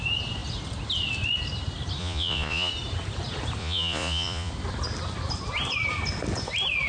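A bird calling repeatedly and faintly: a clear call sliding down in pitch about every second and a half, changing about five and a half seconds in to quicker, shorter calls that rise and then fall.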